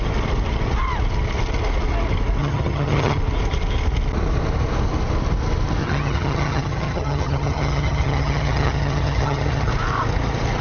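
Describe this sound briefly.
Steady low rumble of a vehicle engine with wind noise, under shouting voices and a few short, high, whistle-like calls.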